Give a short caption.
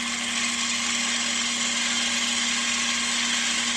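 Electric motors and gearboxes of a radio-controlled model Caterpillar 5110B excavator whining as it swings its upper body and moves on its tracks.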